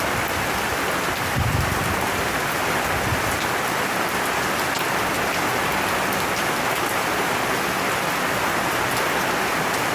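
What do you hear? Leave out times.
Steady rain during a thunderstorm, an even hiss throughout.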